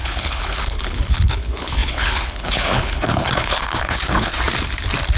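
Paper rustling as the large pages of a picture book are handled and turned, loudest about three to four seconds in.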